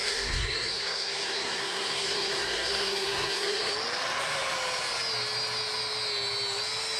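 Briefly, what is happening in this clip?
Electric grinder grinding the heads off the steel rivets in a truck frame rail, so they can be punched out. A steady whine over a hiss of metal on the wheel, sagging a little in pitch as the wheel is pressed in and picking back up.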